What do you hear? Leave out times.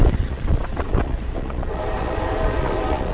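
A train running, with steady low rumble and wind noise.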